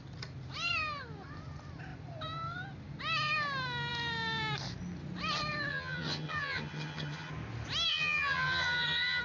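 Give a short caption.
Kittens, a ginger-and-white one among them, meowing for food: about six drawn-out meows, each falling in pitch.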